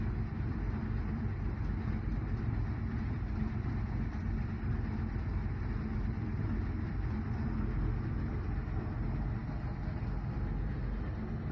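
A vehicle engine running steadily at idle, an even low rumble with no revving.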